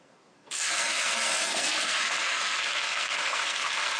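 Beaten eggs sizzling as they are poured onto the oiled, ceramic-coated surface of an electric griddle set to about 350 degrees. The sizzle starts suddenly just under a second in and then holds steady.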